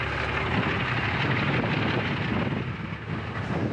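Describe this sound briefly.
Mercedes-Benz Unimog U1700L truck's diesel engine running as it drives along a dirt track, heard from inside the cab with scattered small knocks and rattles.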